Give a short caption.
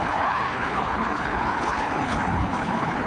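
Steady roar of road traffic.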